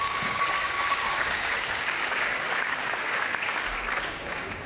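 Audience applauding, with one long whistle from the crowd over the first second and a half; the applause dies down near the end.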